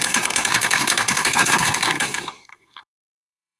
Sound effects > Other mechanisms, engines, machines
Pull Chain-10
chain, gears, loadingdoor, machinery, mechanical